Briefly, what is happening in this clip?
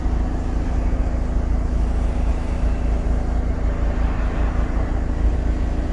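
Volkswagen Crafter's 2.0-litre four-cylinder diesel idling steadily, heard from inside the cab.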